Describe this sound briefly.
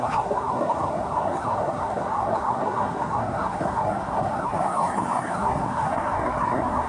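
A distant emergency-vehicle siren on a fast yelp.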